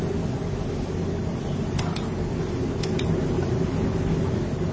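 A computer mouse clicking a few times, twice in quick pairs, over a steady low background rumble.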